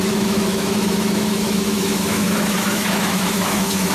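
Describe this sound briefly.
Enma GS300/500 series sound-proof plastic granulator running with a loud, steady hum.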